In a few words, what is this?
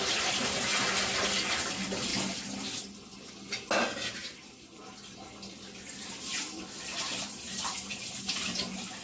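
tap water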